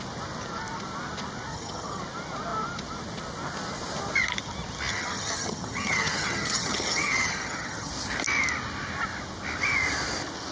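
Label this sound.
goose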